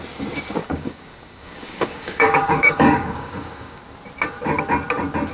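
Small steel parts clinking against the aluminium crankcase as a new crankshaft bushing and a socket used as a pressing driver are set square over the bore: a flurry of light metallic clinks with short ringing about two and a half seconds in, and a few more about four and a half seconds in.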